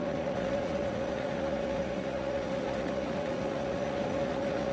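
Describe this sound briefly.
Caterpillar 140G motor grader's diesel engine running steadily while the machine travels at road speed, heard from inside the cab. A steady whine sits over the engine's drone.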